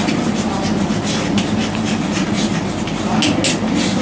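Chalk scratching and tapping on a blackboard as a word is written out in a series of short, faint strokes, two sharper ones about three and a half seconds in.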